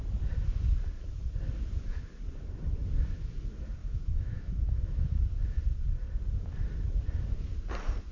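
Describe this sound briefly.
Wind buffeting the camera microphone during a ski descent in powder snow, a dense, gusting low rumble over the hiss of skis running through snow.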